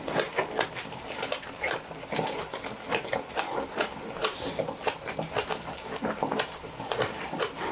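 Close-miked chewing of a mouthful of sushi: a steady run of sharp, crunchy clicks, about two a second.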